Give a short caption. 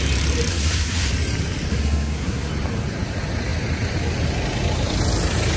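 Road traffic: a steady low rumble of vehicle engines as a dump truck and a minivan go by.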